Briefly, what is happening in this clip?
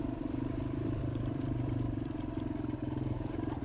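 2003 Yamaha XT225's single-cylinder four-stroke engine running under way while riding. The note holds steady, easing off a couple of times.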